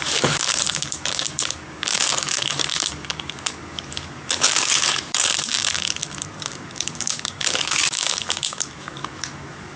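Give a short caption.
Plastic snack packets crinkling as they are picked up and handled, in separate bursts with short quiet gaps.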